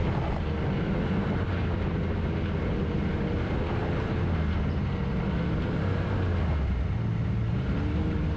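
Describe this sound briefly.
Snowmobile engine running while riding.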